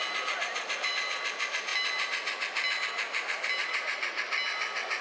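Sampled steam-locomotive chuffing from the DCC sound decoder of a Bachmann N-scale K4 model steam locomotive, played through its tiny onboard speaker: a fast, steady beat of chuffs, thin and with no bass.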